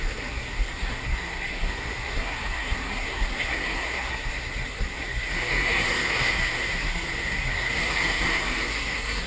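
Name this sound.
drone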